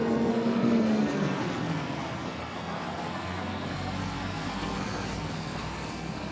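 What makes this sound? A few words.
traffic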